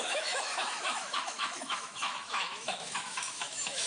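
A person's voice making a quick run of short, animal-like non-speech sounds.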